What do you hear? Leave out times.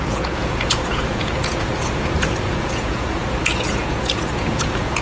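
A person chewing a mouthful of finely blended ice, with irregular sharp crunches and crackles.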